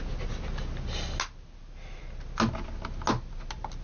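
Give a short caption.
Plastic clicks and snaps from a wireless mouse being handled while its two AA batteries are fitted.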